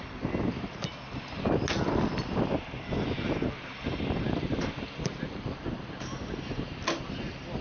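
A football being kicked hard on a grass pitch: four sharp strikes, the loudest about one and a half seconds in, the others a little before it, past the middle and near the end.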